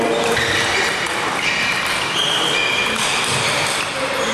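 Celluloid-style table tennis ball ticking sharply a few times off bats and tables, over the hall's background of voices.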